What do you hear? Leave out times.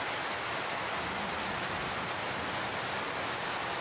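Heavy rain falling in a steady hiss during a thunderstorm.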